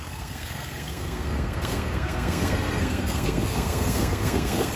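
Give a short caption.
A moving car's road and engine noise heard from inside the cabin.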